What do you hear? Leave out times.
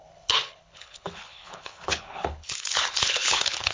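Plastic protective film on a new phone crinkling and tearing as it is pulled off.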